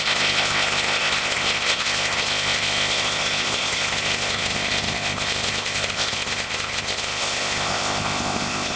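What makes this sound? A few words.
radial engine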